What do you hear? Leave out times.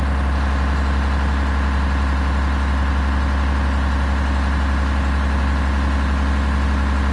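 Scania LS 111 tipper truck's diesel engine idling steadily, with a strong low hum, while the raised tipper body is lowered.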